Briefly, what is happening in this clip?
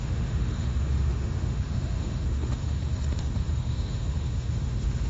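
Outdoor ambience: insects chirping in short repeated high notes over a thin steady high drone.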